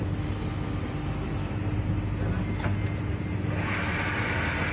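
Richpeace automatic single-head template sewing machine running and stitching, with a steady dense mechanical rumble as the head travels along the template. Two short clicks come about halfway through, and a louder hiss rises about four seconds in and lasts over a second.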